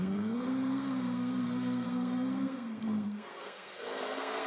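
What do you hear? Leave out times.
Ford Escort Mk2 rally car's engine revving hard, its pitch climbing through each gear and dropping sharply on the shifts and lifts, with quick rises and falls for the corners.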